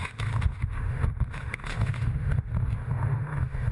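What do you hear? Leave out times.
Breaking surf and whitewater rushing and churning around a surfboard-mounted action camera, which is dunked under the foam at times. Wind on the microphone adds a steady noisy rush with a heavy low rumble.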